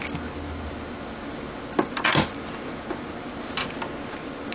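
Alligator-clip test lead clicking against the metal terminal posts of a resistor board as it is moved: a sharp click and a louder clatter about two seconds in, then two faint ticks near the end.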